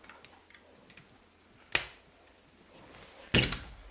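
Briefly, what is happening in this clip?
Small clicks and knocks of parts being fitted by hand on a submachine gun's railed handguard, likely the RL-1 hand stop going onto the rail.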